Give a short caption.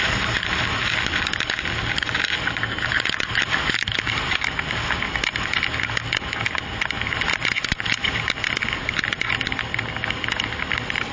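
Can-Am ATV engine running on a rough dirt track, with a constant clatter of clicks and knocks from the ride.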